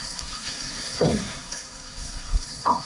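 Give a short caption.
A few soft knocks and light handling noises on a fishing boat over a faint, steady high-pitched buzz.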